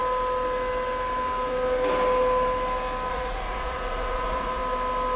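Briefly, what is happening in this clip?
Fanuc RoboDrill α-T14iA vertical machining center running under power, giving a steady whine with a couple of clear tones.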